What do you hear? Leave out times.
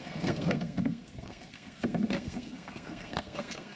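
Irregular knocks, clicks and rustling from a plastic grape-harvest hotte jostling right beside the microphone as it is carried on a walking porter's back.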